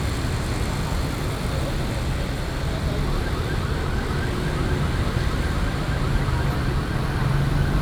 Luchuan E. St., Central Dist., Taichung City - Sitting in the square
Sitting in the square, Traffic Sound